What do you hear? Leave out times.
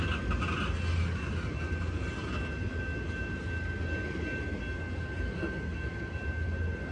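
Freight train of tank cars rolling slowly past, with a steady low rumble of wheels on the rails and a steady high-pitched squeal over it.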